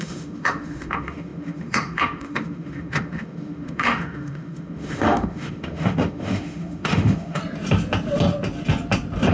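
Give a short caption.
Irregular metallic clicks and taps of a screwdriver working the small screws that hold a KitchenAid dishwasher's bottom panel, with a faint steady hum behind.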